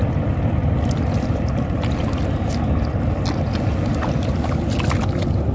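Water sloshing and dripping as a fine-mesh fishing net is hauled through shallow water over mud, with scattered small splashes and ticks over a steady low rumble.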